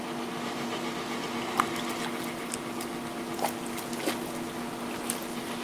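Water trickling and splashing in small spurts, with a few short sharp splashes or knocks, over a steady low hum.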